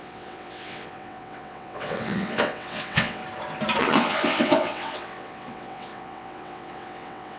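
Newly installed WaterRidge toilet flushed as a first test: a couple of sharp clicks about two to three seconds in, then a rush of water through the bowl that dies away after about a second and a half.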